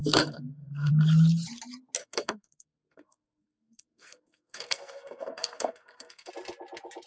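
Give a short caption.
Sharp metallic clicks and clinks from screws, a screwdriver and steel panels of a computer case being handled.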